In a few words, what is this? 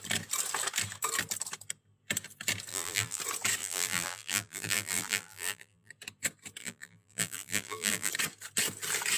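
frost scraping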